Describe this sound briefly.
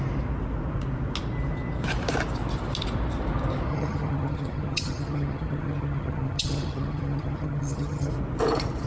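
Butane hissing as a refill can is pressed onto the fill valve of a Steinel butane soldering iron.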